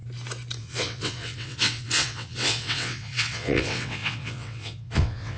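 Blank placeholder cards slid into the plastic pockets of a photocard binder page: the plastic sleeves rustle and crinkle, with a run of short sharp clicks and taps, the loudest about one and a half seconds in. A steady low hum runs underneath.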